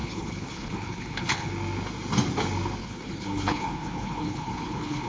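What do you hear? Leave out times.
JCB 3DX backhoe loader's diesel engine running steadily under load while the backhoe digs a trench, with a thin steady whine coming and going.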